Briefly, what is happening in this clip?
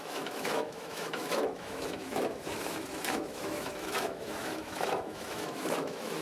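A wooden paddle scraping and stirring dried cacho de cabra chilies in a toasting pan (cayana) over a wood fire, the toasting stage of merkén-making. The strokes repeat in a steady back-and-forth rhythm.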